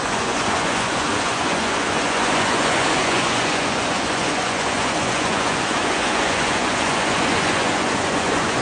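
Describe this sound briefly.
Steady rush of falling and running water from a small waterfall and its stream, broken by four short dips in level.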